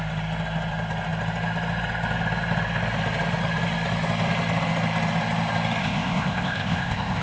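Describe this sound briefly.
Engine-like hum of a miniature tractor and toy excavator running.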